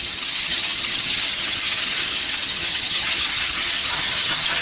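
Seasoned catfish fillets sizzling steadily in hot olive oil in a skillet over medium-high heat.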